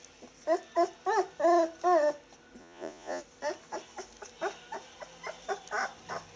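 Two-week-old Bouvier des Flandres puppies whimpering: five loud cries, each arching up and down in pitch, in quick succession about a second in, then a long run of shorter, fainter squeaks at about three or four a second.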